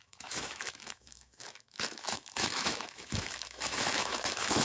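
Packaging of a mailed parcel box being opened by hand: irregular crinkling and tearing with sharp snaps, getting busier and louder toward the end.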